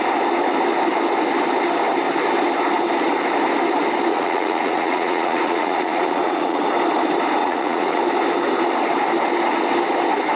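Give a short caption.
Steady cabin noise of a jet airliner in flight, heard from a seat over the wing: an even rush of engines and airflow with a few faint steady tones running through it.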